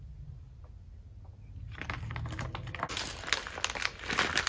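A clear plastic bag of loose copper bullets crinkling and rustling as it is handled, starting about two seconds in and getting louder.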